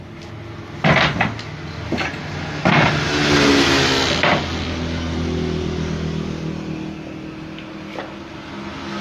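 Wooden planks knocked and set down onto a wooden frame, several sharp knocks in the first half, the loudest about a second and two and a half seconds in. An engine hums in the background and swells near the end.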